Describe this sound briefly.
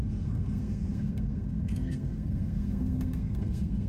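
Jasper SkyTram aerial tramway cabin climbing on its cables, heard from inside: a steady low rumble with a constant hum.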